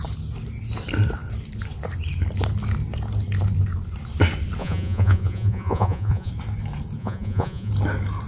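Two small dogs licking and lapping peanut butter off a metal spoon up close, a busy run of wet lip-smacks and tongue clicks. A low hum swells and fades underneath at times.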